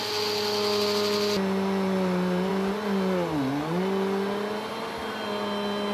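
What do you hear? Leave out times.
Bissell upright vacuum cleaner running on carpet, a steady motor hum under an airy rush.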